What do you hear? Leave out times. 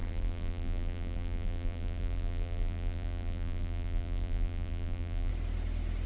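Subaru BRZ's flat-four engine cold started at the exhaust.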